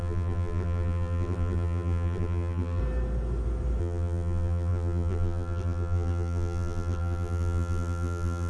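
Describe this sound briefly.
Skid steer engine running steadily, heard from inside the cab.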